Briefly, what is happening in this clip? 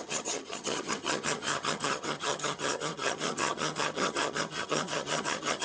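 Flat sanding block rubbed back and forth in quick, even strokes along the wooden stringers and bulkhead edges of a model boat hull frame, fairing them flush.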